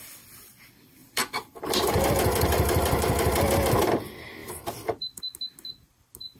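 Janome computerized sewing machine stitching binding onto a quilt edge, running at a fast, even stitch rhythm for about two seconds and then stopping. A few light clicks and a quick run of short high beeps follow.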